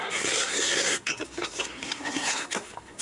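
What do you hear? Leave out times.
Close-miked chewing and crunching of beef bulgogi and cubed radish kimchi (kkakdugi), with many irregular wet mouth clicks.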